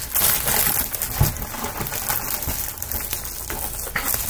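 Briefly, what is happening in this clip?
Clear plastic film crinkling as it is peeled off a frozen pizza in its pan, irregular and crackly.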